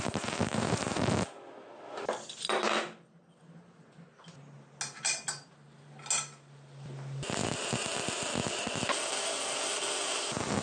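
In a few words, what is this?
welder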